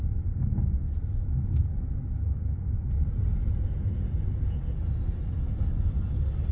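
Steady low rumble, with a brief hiss about a second in.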